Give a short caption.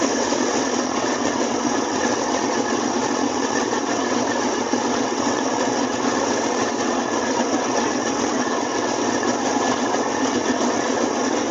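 A boat's engine running with a steady drone, under an even wash of noise.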